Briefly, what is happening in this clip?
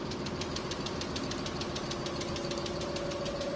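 Richpeace multi-needle quilting machine running at 400 rpm, its rows of needles stitching in a rapid, even clatter over a steady hum.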